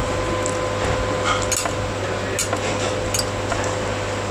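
Eating sounds: about three short, sharp clicks over a steady low hum.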